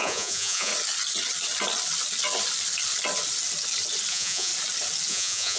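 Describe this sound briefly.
Chopped onion dropped into hot oil and cumin seeds in a kadhai.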